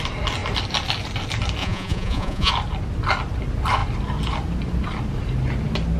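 Close-miked biting and chewing of crispy Popeyes fried chicken, the breading crackling densely at the first bite. A few sharper crunches come around two and a half to three and a half seconds in, then softer chewing.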